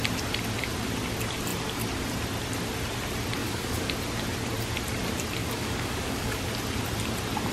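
A cat lapping pureed chicken from a paper plate: faint, scattered small wet clicks of the tongue over a low steady room hum.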